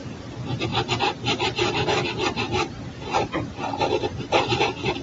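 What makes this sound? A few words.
marker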